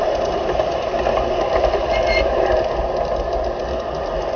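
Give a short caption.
G scale model train running along garden track, heard from a camera riding on the train: a steady whir of the electric motor and gears, with the wheels clicking and rattling over the rails.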